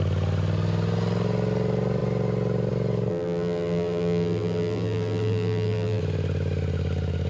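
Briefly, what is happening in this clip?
Polaris RZR Turbo's turbocharged twin-cylinder engine held at high revs in a burnout, its rear tires spinning on dirt.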